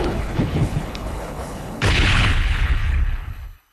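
Rumble of a large explosion with scattered debris crackle, then a second sharp blast about two seconds in whose deep rumble dies away and cuts off to silence just before the end.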